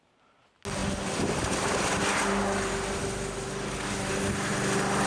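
Walk-behind petrol lawn mower engine running steadily at constant speed, starting abruptly about half a second in after near silence.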